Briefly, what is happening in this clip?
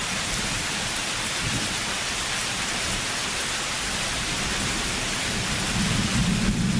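Steady rain hissing down, with rolling thunder.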